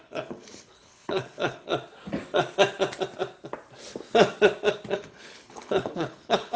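A man laughing heartily in about four bouts of quick, pulsing laughs with short pauses between them.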